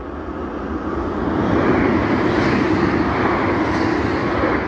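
Two coupled SNCF Z 27500 electric multiple units passing close by at speed: the rush of wheels on rail and air builds over about two seconds, holds, and begins to fade near the end.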